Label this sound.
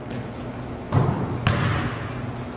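basketball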